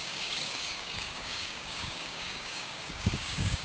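Steady outdoor background noise, with a few soft knocks near the end, likely from handling the horse's head and halter.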